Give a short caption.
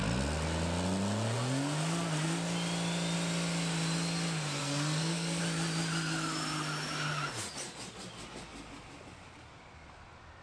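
Diesel Dodge Ram drag truck's engine revving hard with a rising turbocharger whistle during its burnout.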